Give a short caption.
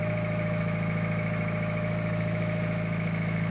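Fishing boat's engine running steadily while underway, a loud low drone with a constant pitch.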